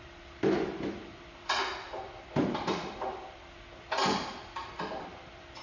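Metal clanks of a wrench being fitted to and worked on an oil pan drain plug: about seven sharp knocks at uneven intervals, each ringing briefly.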